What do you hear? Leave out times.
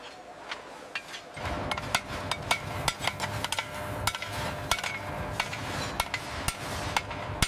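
Many hand hammers striking iron in a busy metal workshop, with dense, irregular metallic clanks and clinks.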